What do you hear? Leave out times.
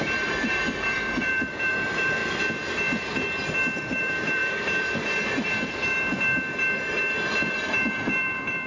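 An Amtrak California passenger train's horn sounds a long series of blasts as the train comes up the street-running track.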